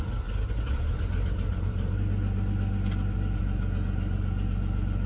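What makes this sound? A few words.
truck engine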